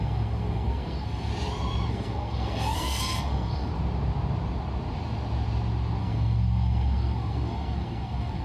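Orqa Dream X 5-inch FPV quadcopter's motors and propellers running in flight, a steady hum that swells briefly about six and a half seconds in as throttle comes up. There is a short rising chirp about two and a half seconds in.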